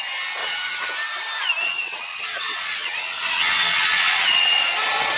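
Cordless drill spinning a rotary chimney-sweep brush on rods down a metal chimney flue. The motor whine steps down and back up in pitch a few times over a rough scraping hiss, and cuts off abruptly at the end.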